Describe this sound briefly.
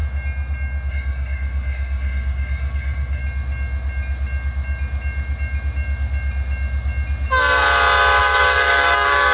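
Horn of an SD40-2 diesel locomotive sounding for a grade crossing as a freight train approaches.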